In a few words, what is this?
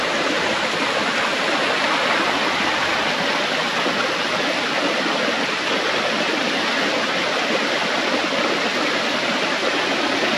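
flowing water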